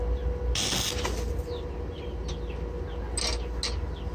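Stick (MMA) arc welding a bolt onto the underside of a steel air compressor tank: a short burst of arc crackle about a second in, two light taps later, then the arc struck again and held near the end, over a steady low hum.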